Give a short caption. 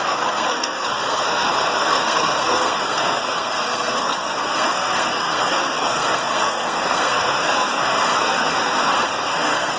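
Heavy rain pouring steadily, a dense even hiss of drops.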